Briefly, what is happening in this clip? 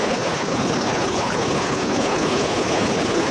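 Steady rush of Fukuroda Falls, the water pouring down the rock tiers and heard as an even hiss at a constant level.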